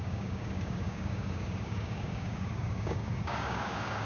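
A pickup truck's engine idling close by, a steady low rumble. About three and a half seconds in, the sound changes abruptly to a brighter, steady hiss of road noise.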